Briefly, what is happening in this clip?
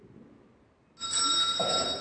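Altar bells rung at the elevation of the chalice.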